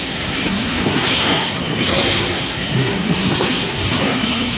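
BMX bike tyres rolling over the plywood ramps of a skatepark: a steady rumble from several bikes riding in a line, swelling slightly about two seconds in.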